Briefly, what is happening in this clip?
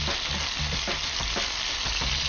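Butterflied shell-on prawns frying in hot oil in a pan, with a steady sizzle. Scattered light clicks and scrapes come from a spatula and fork turning them in the pan.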